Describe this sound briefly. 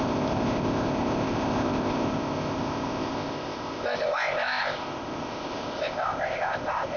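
FG Wilson 200 kVA diesel generator set, driven by a Scania engine, running at steady speed with its enclosure doors open: a constant hum over loud engine noise.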